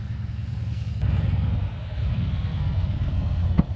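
Single-engine biplane's engine running on the airfield, a steady low drone that grows louder about a second in. A single sharp click near the end.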